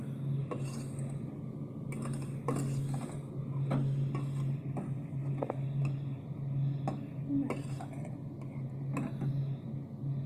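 A metal ladle stirring grated carrots in a metal cooking pot, clinking and scraping against the pot's sides and bottom in irregular strokes. A steady low hum runs underneath.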